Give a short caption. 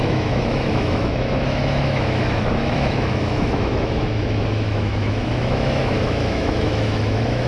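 ATV engine running under way.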